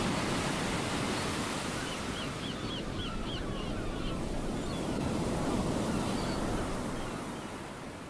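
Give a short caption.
Ocean waves and surf washing in a steady loud rush.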